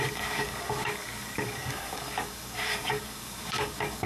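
Light, irregular clicks and taps as the receiver tube of a spring-piston air rifle, with the piston inside, is handled and shifted on a wooden workbench, with faint rustling; the clicks bunch together near the end.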